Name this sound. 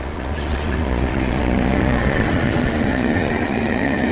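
train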